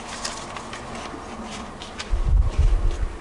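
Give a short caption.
Paper and thin card rustling and sliding as a laptop's documentation folder is opened, leafed through and its sticker sheet taken out, with short light taps and clicks scattered throughout.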